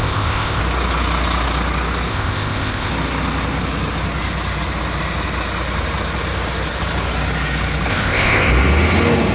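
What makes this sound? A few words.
truck engine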